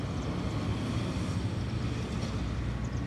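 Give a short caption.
Diesel freight locomotive horn sounding three blasts.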